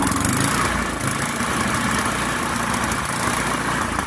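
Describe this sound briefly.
Two-stage snowblower's small gasoline engine running loudly just after being started.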